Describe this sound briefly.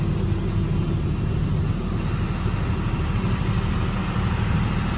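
A moving bus's engine and road noise: a steady low drone with no break, holding at a cruising pace.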